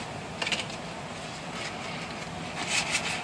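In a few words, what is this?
trading cards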